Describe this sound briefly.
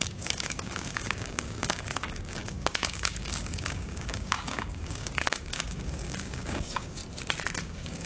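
Dyed gym chalk blocks being crushed and crumbled: a steady, dense stream of irregular crunches and crackles with no pauses.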